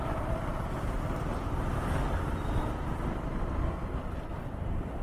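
Wind rushing over the microphone on a moving motorcycle, with road and traffic noise underneath; a steady, even rush with no distinct engine note or other events.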